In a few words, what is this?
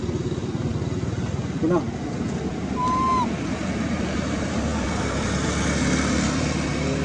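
vehicle engine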